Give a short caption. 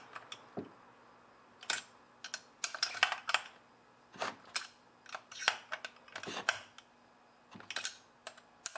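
Torx screwdriver turning and tightening the cylinder bolts on a Stihl MS260 chainsaw: irregular sharp metallic clicks and ticks, coming in short clusters as the bolts are worked in turn.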